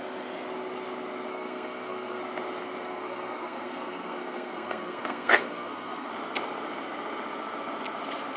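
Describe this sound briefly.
Road milling machine (cold planer) at work: its diesel engine running and cutting drum grinding up the asphalt make a steady machine noise.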